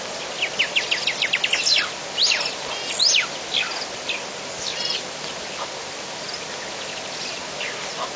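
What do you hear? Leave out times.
Banded mongoose troop twittering with high-pitched chirping contact calls, many short chirps in quick runs.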